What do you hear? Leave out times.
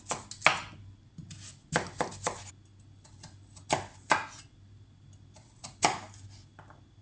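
Kitchen knife chopping a peeled raw sweet potato into cubes on a wooden cutting board: several bursts of quick, sharp knocks as the blade cuts through and strikes the board.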